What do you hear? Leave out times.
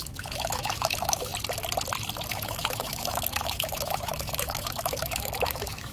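A thin stream of water pouring onto a rose-ringed parakeet's wet feathers and splashing into a bucket of water, a steady pour and splatter with a few brief breaks. A low hum runs underneath.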